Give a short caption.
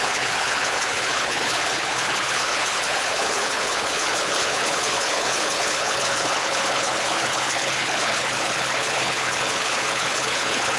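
Kubota tractor engine running steadily while it tows a STAR round baler picking up rice straw: a loud, even mechanical din over a steady low engine hum.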